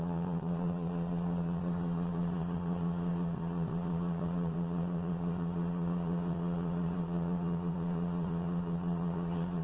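A steady machine hum with a strong low tone and overtones, even and unchanging throughout.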